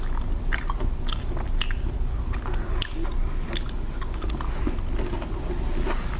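Close-miked chewing and biting of fried sweet potato balls, with scattered sharp mouth clicks and soft crunches.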